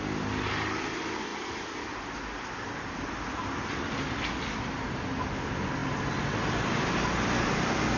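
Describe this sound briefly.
Steady road traffic on a busy street: cars and other motor vehicles passing.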